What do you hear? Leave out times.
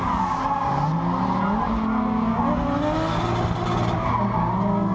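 Drift car heard from inside the cabin, its engine revving up and down again and again while the tyres squeal through a slide.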